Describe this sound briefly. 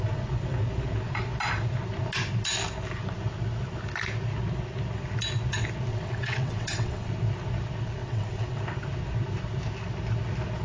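Metal spoon clinking and tapping against a small glass bowl as it scoops yogurt-and-pickle-masala filling.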